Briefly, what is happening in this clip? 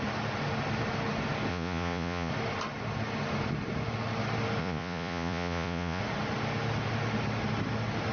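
Steady whir of cooling fans and air conditioning in a telecom equipment room.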